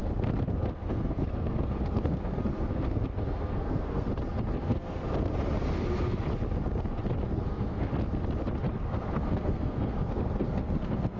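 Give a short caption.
Wind buffeting the microphone on a moving freight train, over the steady rumble of the wagons rolling on the rails, with a faint steady whine underneath.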